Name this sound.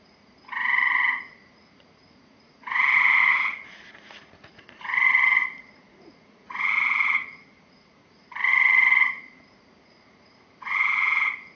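tree frog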